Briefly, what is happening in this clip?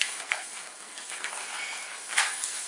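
Slide booties striding back and forth on a plastic slide-board sheet, a skating-stride drill.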